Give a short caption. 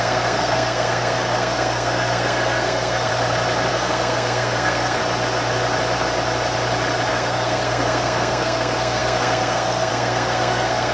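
Vertical knee mill running with its spindle turning an end mill, a steady hum at constant pitch while the cutter is brought down to touch off the top of the brass stock.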